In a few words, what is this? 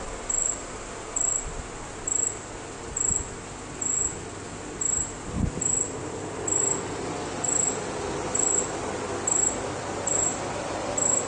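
cricket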